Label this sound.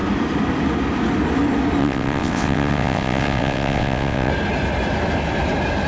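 freight train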